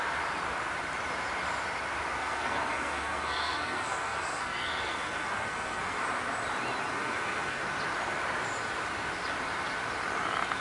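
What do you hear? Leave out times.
Diesel locomotive engine running steadily as it slowly hauls a train of engineering wagons, with birds chirping.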